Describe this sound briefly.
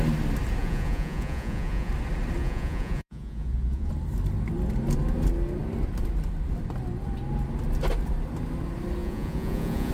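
Lexus SC300's 2JZ straight-six engine pulling hard through the gears, heard from inside the cabin over low road rumble.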